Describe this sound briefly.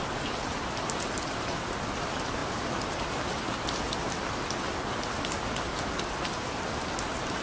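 Steady rain falling on a surface, an even wash of noise with many scattered sharp drop ticks.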